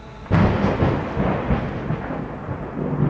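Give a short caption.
Thunderstorm with rain: low rolling thunder.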